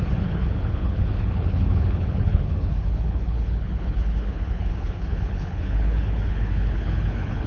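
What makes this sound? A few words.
pickup truck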